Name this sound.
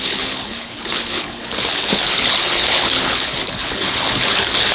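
plastic packaging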